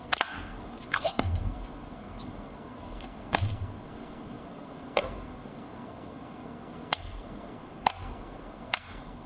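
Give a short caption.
Fingers poking and pressing thick, glossy slime in a plastic tub, giving sharp clicking pops from air pockets in the slime.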